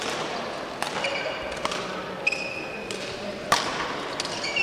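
Badminton rally: sharp racket strikes on the shuttlecock, the loudest about two-thirds through, and short high squeaks of shoes on the court floor, over the murmur of the sports hall.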